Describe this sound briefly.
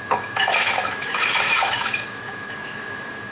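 Soaked arhar (toor) dal sliding out of a glass bowl and pattering wetly into the water in a pressure cooker. It comes in two spells.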